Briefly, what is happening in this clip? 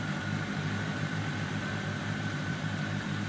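Twin propeller engines of a Diamond DA42 Twin Star running at low power while taxiing, growing louder as the aircraft comes close.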